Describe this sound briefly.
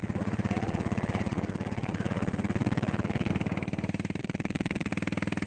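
Royal Enfield motorcycle's single-cylinder engine running steadily under way, with wind and road noise mixed in.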